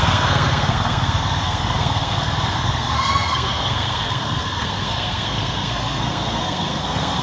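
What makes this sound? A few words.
vehicle engine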